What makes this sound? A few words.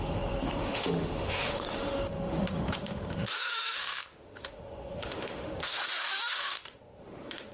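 impact driver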